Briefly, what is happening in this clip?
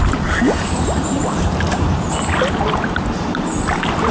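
Wind buffeting the microphone as a low, steady rumble, with a few faint short chirps and ticks scattered through it.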